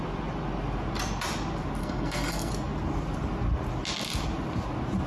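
A few sharp clicks and light clatters of parts being handled while a Ricoh MP C306 multifunction printer is taken apart, the loudest cluster a little under 4 seconds in, over a steady low hum.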